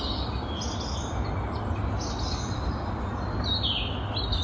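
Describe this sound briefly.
Many small birds chirping and singing over one another throughout.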